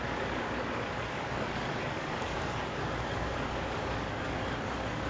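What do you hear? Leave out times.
Heavy diesel prime movers driving slowly past, with steady engine and tyre noise that holds level throughout.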